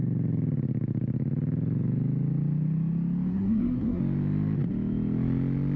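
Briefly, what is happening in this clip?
KTM Duke 790's parallel-twin engine on its standard exhaust, idling just after start-up.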